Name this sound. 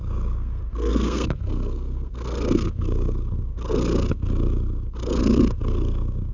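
cat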